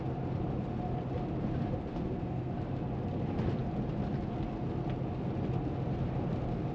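Steady in-cab drone of a 2016 Kenworth T680 semi truck cruising at highway speed: its PACCAR MX13 diesel engine and road noise, an even sound with a steady hum.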